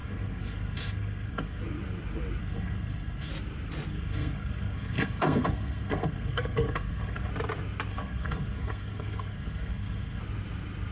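A steady low hum with scattered clicks and knocks. The sharpest knock comes about five seconds in.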